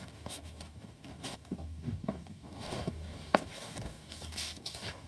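A paperback book being handled: soft paper rustles and small clicks of the pages and cover, with one sharper click about three and a half seconds in.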